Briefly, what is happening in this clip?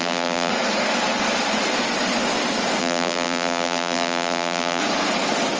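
An engine running steadily at a constant speed, an even, unbroken noise that does not change.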